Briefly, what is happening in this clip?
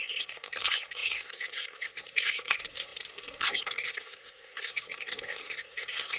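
Eating sounds at a table: a dense, irregular run of small clicks and clinks from chopsticks on bowls, with slurping and chewing of ramen noodles and kimbap. A faint steady hum lies underneath.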